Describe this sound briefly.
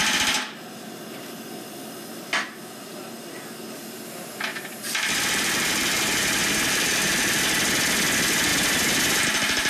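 Pneumatic rivet gun rapidly hammering a red-hot steel rivet to set it, joining a spoke to the hub of a steel tractor wheel.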